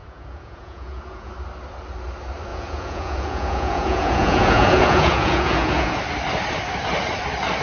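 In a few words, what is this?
passenger train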